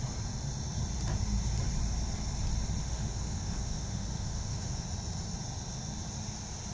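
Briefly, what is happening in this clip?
Mercedes-Benz Citaro G articulated diesel bus heard from inside while driving: a steady low engine and road rumble under a constant high-pitched hiss.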